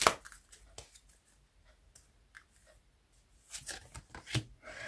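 Tarot cards being handled: two sharp card snaps at the start, a few faint ticks, then a cluster of quick card flicks about four seconds in.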